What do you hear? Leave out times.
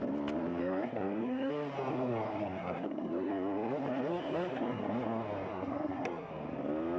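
Single-cylinder two-stroke engine of a 2015 KTM 200 XC-W dirt bike under race riding, its pitch rising hard and dropping back again and again as the throttle is worked through the gears, with a few sharp ticks scattered through it.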